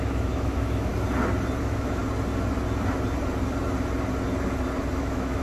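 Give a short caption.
JCB Fastrac tractor's engine running steadily, heard from inside the cab while it wades slowly through deep floodwater.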